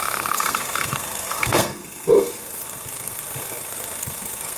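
Electric milk frother's magnetic whisk spinning with a steady whirring whine, which stops about 1.5 s in with a sharp click, followed by a short knock half a second later.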